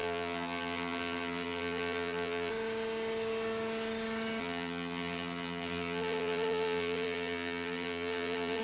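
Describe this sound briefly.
Hydraulic cardboard baler's electric motor and hydraulic pump running.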